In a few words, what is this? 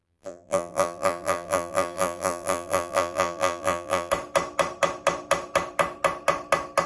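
hammer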